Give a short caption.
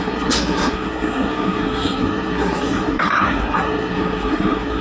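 Kitchen dishes knocking and clinking. There are a few light knocks.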